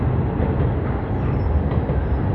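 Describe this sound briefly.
Indian Railways passenger coaches rolling past along a platform: a steady rumble of steel wheels on the rails, with irregular clacks as the wheels cross rail joints.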